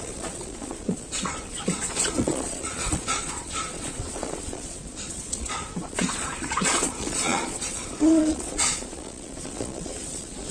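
Soft water splashes and sponge scrubbing in a plastic baby bath, with brief whimpering from the baby, one short pitched whimper coming a little after eight seconds.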